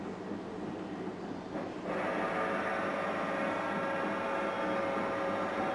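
Colchester CNC4000 lathe running with a steady mechanical noise; about one and a half seconds in, a louder steady whine with several pitched tones sets in as the carriage makes a rapid traverse move, stopping abruptly at the end.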